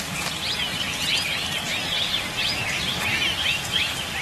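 A chorus of small birds chirping and calling, many short rising and falling calls overlapping, over a faint low background rumble.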